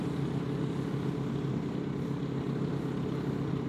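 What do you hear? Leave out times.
Speedboat engines running at high speed, a boat with a bank of outboard motors among them, giving a steady drone over the rush of hull and spray through the chop.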